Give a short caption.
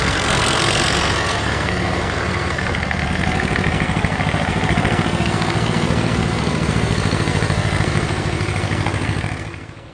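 Vintage tractor engines running steadily as tractors drive slowly past one after another.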